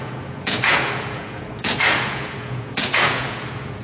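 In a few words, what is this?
suppressed pistol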